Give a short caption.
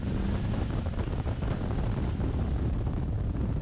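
Wind buffeting the helmet-mounted microphone of a moving motorcycle, a loud steady rush, with the BMW F850GS's parallel-twin engine running underneath as the bike speeds up.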